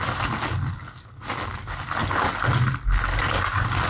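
Rustling and crinkling with small clicks and knocks, as makeup items and their packaging are rummaged through by hand.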